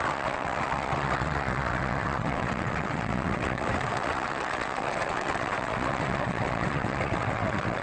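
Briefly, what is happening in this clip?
Batteria alla bolognese, a long chain of firecrackers strung over the street, going off in a dense, unbroken rattle of rapid bangs.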